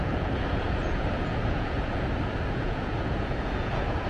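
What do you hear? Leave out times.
Steady rushing noise of coastal wind on the microphone, mixed with the surf breaking on the beach below.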